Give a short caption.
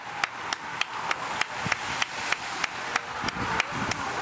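A pack of racing road bicycles passing close by gives a steady whooshing hiss.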